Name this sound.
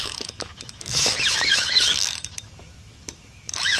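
fishing reel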